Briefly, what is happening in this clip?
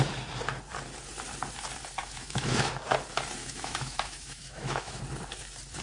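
Blocks of chalk being crushed and crumbled by hand in a tub of loose chalk powder.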